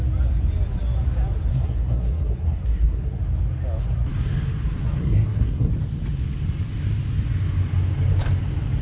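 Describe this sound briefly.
Outdoor background noise: a steady, heavy low rumble with faint voices in the background.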